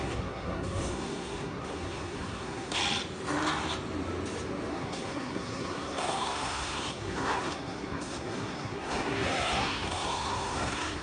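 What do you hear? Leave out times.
CNC metal spinning machine running, its forming roller pressed against a spinning sheet-metal disc and shaping it over the mandrel into a cone, giving a steady rasping, scraping noise.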